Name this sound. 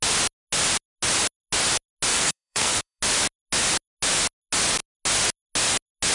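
static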